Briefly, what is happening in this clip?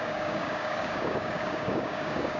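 Komatsu PC200 hydraulic excavator's diesel engine running under load while it digs soil.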